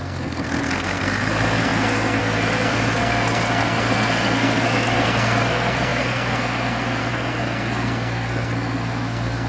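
1948 Farmall Cub's four-cylinder flathead engine running steadily as its belly-mounted rotary mower is engaged. From about half a second in, a rising whir from the spinning mower drive and blade joins the engine and carries on.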